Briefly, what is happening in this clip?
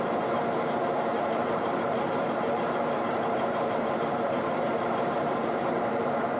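Milling machine running steadily while a long boring bar cuts into a valve-port bowl of a Cummins 5.9 cast-iron cylinder head.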